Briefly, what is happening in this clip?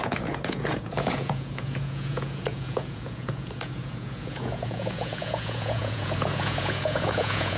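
Granulated cane sugar poured from a paper bag into a pitcher of water: a swelling hiss of pouring sugar, with rustles and clicks of the bag being handled. A cricket chirps steadily in the background.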